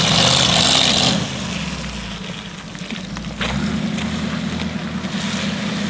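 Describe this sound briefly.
1973 Buick Apollo doing a burnout on wet pavement.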